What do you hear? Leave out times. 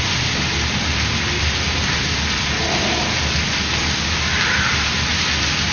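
Pork steak frying in hot fat and melting butter in a shallow metal pan: a steady sizzle.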